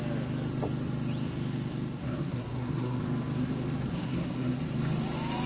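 An engine running steadily at an even pitch, with a low hum.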